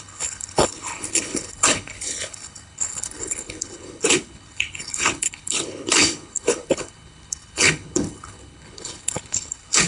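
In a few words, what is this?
slime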